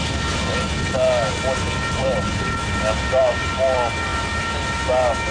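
Freight train of covered hopper cars rolling past at slow speed: a steady low rumble from the wheels, with several steady high tones above it and short chirping sounds coming and going throughout.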